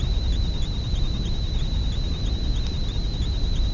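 Steady background hiss and low rumble with a constant thin, high-pitched whine, wavering slightly a few times a second.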